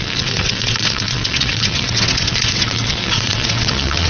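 Hot ghee sizzling in a pan with cumin seeds, garlic cloves and dried red chilies for a tadka, with many small, sharp crackling pops.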